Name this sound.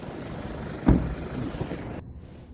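street noise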